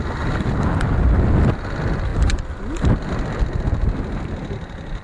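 Yamaha XT250's single-cylinder four-stroke engine running as the motorcycle rides, with wind buffeting the microphone and a few sharp clicks. The sound dies away over the last couple of seconds as the bike slows.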